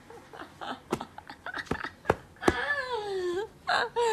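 A woman laughing, letting out two long cries that fall in pitch, after a few sharp knocks.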